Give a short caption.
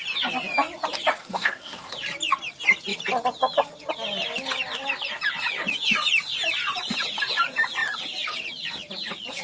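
A group of young kampung (Indonesian native) chickens peeping and clucking continuously, a dense run of short chirps that fall in pitch, with a few lower clucks mixed in.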